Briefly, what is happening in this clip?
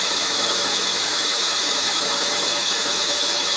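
Large belt-driven vertical band saw running without cutting: a constant machine whir under a strong, even hiss.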